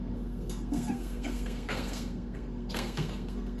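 A few short scrapes and knocks from a cardboard box, with a cat inside it, as it is handled. A steady low hum runs underneath.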